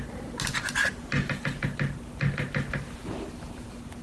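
A faint run of quick light clicks and taps, about fifteen of them, starting about half a second in and stopping about three seconds in.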